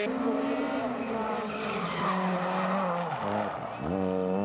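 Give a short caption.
Peugeot 208 rally car's engine revving hard, falling and climbing again and again as the car slides around a tight turn. The tyres skid and squeal on the cobbles.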